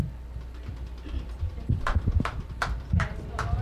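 Handling noise from a handheld microphone being passed between hands: a series of irregular knocks and thumps, with faint voices underneath.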